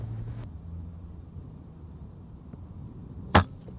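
A single shot from an FAC-rated FX pre-charged air rifle, one sharp crack near the end.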